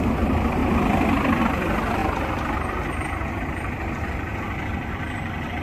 Sound effects > Vehicles
final bus 2
hervanta, finland, bus